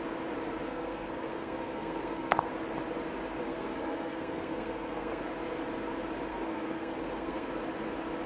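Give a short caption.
TIG welder running steadily while welding a crack in a Subaru alternator guard's broken mount: an even hum with a hiss.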